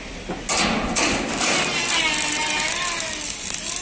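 Hand tool working at the steel truck body's fittings: three sharp knocks about half a second apart, then quicker light clicks near the end.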